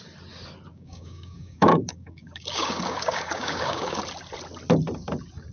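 Two sharp knocks of fishing gear against a small wooden outrigger boat, about one and a half and four and a half seconds in, the first the louder. Between them is a rough hissing, rustling stretch of about a second and a half.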